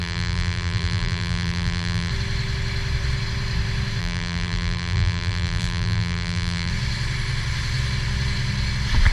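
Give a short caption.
Concrete pump truck's diesel engine running steadily.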